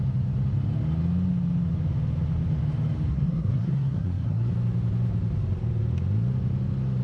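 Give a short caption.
Side-by-side UTV engine running on a trail.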